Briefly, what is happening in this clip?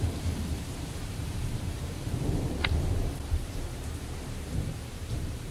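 Thunderstorm: low rolling thunder rumbles swelling and fading over steady rain.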